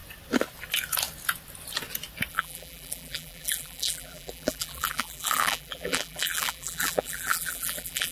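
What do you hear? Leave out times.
A person crunching and chewing dry, uncooked instant ramen noodles dusted with seasoning powder. The crunches are sharp and irregular, coming in quick clusters with short pauses between bites.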